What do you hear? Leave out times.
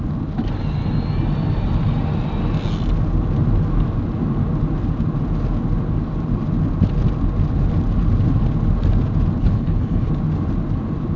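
Bicycle tyres rolling on a tarmac road, with wind buffeting the fur-covered microphone: a steady low rumble.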